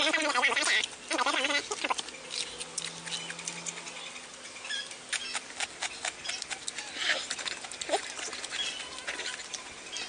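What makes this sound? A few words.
chewing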